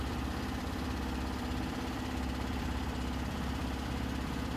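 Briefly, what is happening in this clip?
Engine of a small motorized wooden river boat running steadily at cruising speed, a constant drone with water rushing along the hull.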